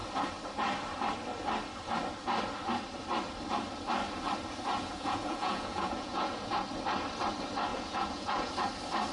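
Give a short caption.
Steam locomotive hauling a train of coaches away: regular exhaust chuffs over a steady hiss of steam, the beats coming faster as it gathers speed.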